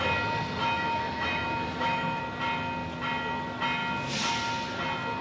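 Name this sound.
bell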